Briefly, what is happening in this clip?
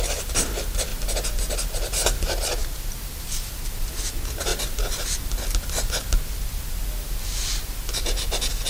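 Mechanical pencil writing on lined notebook paper.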